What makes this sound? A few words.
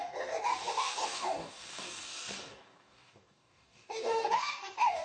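nose blowing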